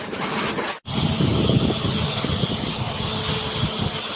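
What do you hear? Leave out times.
Pressure washer spraying a car.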